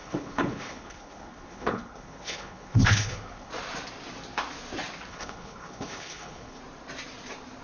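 Scattered knocks and thuds, with the heaviest a deep thump about two and a half seconds in, then a few faint ticks.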